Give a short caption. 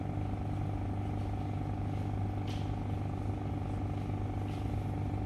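Aquarium air pump running with a steady electric hum, driving the air stone that sends up a curtain of bubbles; a few faint clicks come and go over it.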